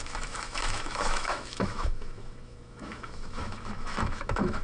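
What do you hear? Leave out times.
Sport Kings trading-card boxes being handled on a tabletop: scattered taps, knocks and rustling as a box is picked up, slid and set down.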